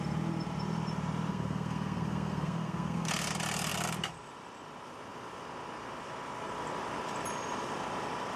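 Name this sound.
motorcycle engine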